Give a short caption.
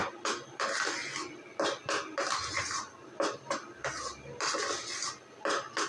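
A metal spoon scraping and clinking against a ceramic bowl as cocoa powder is stirred into cake batter.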